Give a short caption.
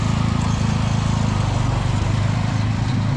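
Toro riding lawn mower's engine running steadily under load as the mower struggles for traction.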